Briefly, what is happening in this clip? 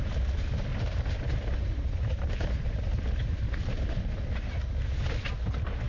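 Mountain bike ridden over a dirt singletrack: a steady low rumble of tyres and air on the microphone, with frequent sharp rattles and clicks as the bike jolts over bumps.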